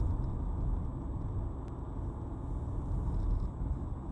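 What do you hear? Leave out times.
Car driving, heard from inside the cabin.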